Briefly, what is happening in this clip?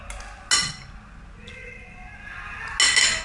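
Cutlery clinking against a bowl while eating: a few sharp clinks spread out.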